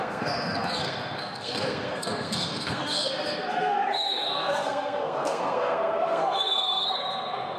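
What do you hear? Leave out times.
Basketball being dribbled on a hardwood gym floor during live play, with sharp bounces, running footsteps and short high sneaker squeaks, and players calling out. The sound echoes around a large gym hall.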